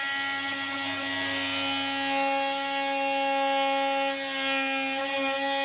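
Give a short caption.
Ryobi oscillating multi-tool running with a plunge blade, cutting a hole through a caravan's side wall.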